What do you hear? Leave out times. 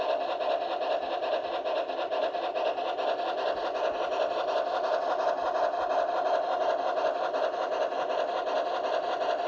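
Bachmann G-scale Two-Truck Climax model steam locomotive running steadily along its track, heard up close from the train: a continuous mechanical running noise of the model and its wheels on the rails.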